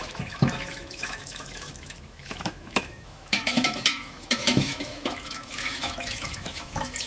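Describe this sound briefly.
Liquid splashing and dripping as curds are handled in plastic cheese-mould baskets, with irregular sharp knocks of plastic and metal trays.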